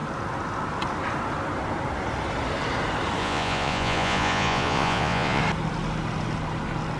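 Steady rush of distant road traffic heard through an open door, growing slightly louder and then dropping suddenly about five and a half seconds in, with a low steady hum near the end.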